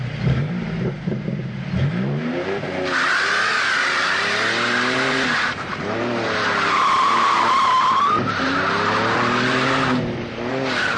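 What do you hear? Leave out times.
Stock six-cylinder Ford Mustang revving hard as it spins donuts.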